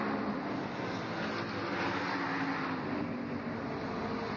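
Street stock race cars running laps together, a loud steady drone of several engines with the pitch shifting slightly as the cars go round.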